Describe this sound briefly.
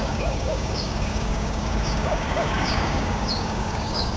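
Night-time outdoor ambience: a steady low hum under scattered short high chirps and rapid trills.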